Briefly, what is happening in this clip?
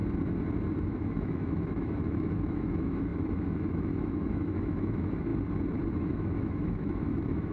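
Steady jet-engine rumble and hum heard inside the cabin of a Boeing 737 airliner as it taxis on the runway before take-off.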